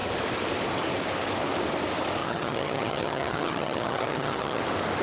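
Steady rush of rainwater flooding down a street in heavy rain, running with force.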